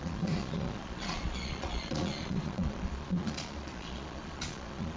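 Irregular light clicks, taps and faint scrapes of fingers handling a steel string and bridge pins on the bridge of a 12-string acoustic guitar, some with a soft knock from the guitar's body.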